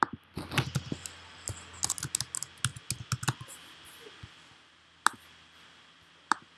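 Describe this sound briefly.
Typing on a computer keyboard: sharp key clicks in short, irregular runs with pauses between them, as figures are keyed in.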